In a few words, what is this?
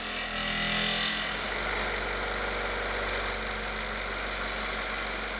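vibratory pile driver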